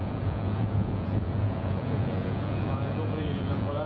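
Loud, steady street traffic noise with a constant low hum, as picked up by a phone filming from above a street, with faint voices near the end.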